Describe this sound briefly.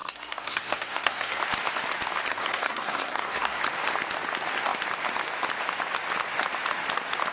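Audience applauding.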